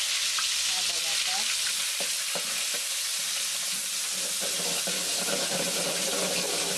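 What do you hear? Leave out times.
Onion, garlic and ginger paste frying in hot oil in an aluminium pot, sizzling steadily. A metal spatula stirs it, scraping and clicking against the pot.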